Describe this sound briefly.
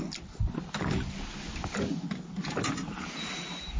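Scattered clicks and knocks of rod-and-reel handling as a fish is played on a bent rod.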